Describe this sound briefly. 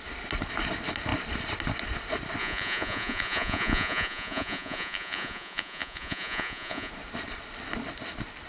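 A dog wearing a head-mounted camera moves and sniffs through grass: rustling.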